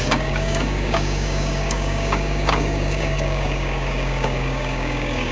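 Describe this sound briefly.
Bobcat digger's diesel engine running.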